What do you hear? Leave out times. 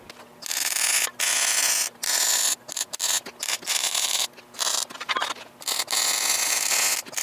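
Wire-feed (MIG) welder arc crackling and sizzling on steel, in bursts that stop and start.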